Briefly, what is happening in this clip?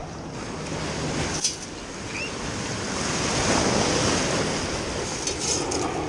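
Shallow surf washing and foaming around the legs, with wind buffeting the microphone.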